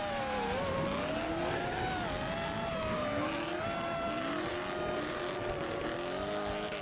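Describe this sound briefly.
Two drift cars running a tandem battle, engines revving up and down again and again with tyres squealing and skidding, close behind and over them the FPV drone's motors whining, their pitch wavering with the throttle.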